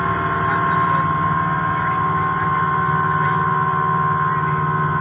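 Cessna light aircraft's engine and propeller droning steadily in cruise, heard inside the cabin, with a constant high tone over the low drone.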